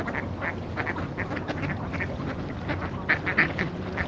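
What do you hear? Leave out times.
A flock of mallard ducks quacking: many short calls in quick succession.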